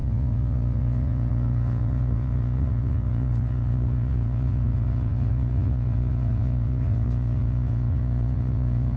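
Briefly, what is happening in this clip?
Farm motorbike engine running steadily while being ridden along a farm track.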